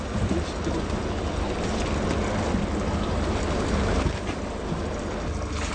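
Boat's outboard motor running at a steady low hum, with a hiss over it.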